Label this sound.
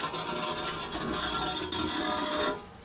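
muffler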